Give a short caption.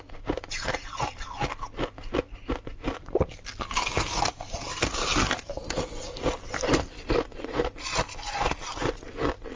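Thin pale-green ice being bitten and chewed close to a clip-on microphone: a dense, continuous run of sharp crunches and crackles.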